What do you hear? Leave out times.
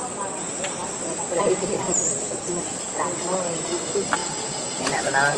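Steady high-pitched drone of insects, such as crickets or cicadas, with faint short snatches of voice now and then.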